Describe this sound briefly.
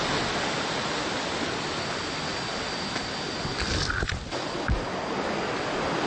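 Shallow rocky stream rushing steadily over stones and small rapids.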